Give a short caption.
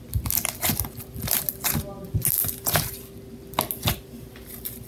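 Pink slime pressed and kneaded by hand on a hard countertop, giving many sharp, irregular clicks and pops.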